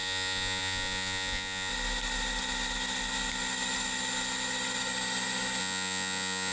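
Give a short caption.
Hurco VMX42i CNC vertical machining center milling a metal part.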